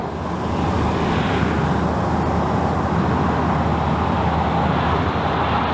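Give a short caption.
Heavy diesel trucks approaching and passing on a highway one after another: engines running under load with tyre noise on the road surface. The sound shifts abruptly several times as one truck gives way to the next.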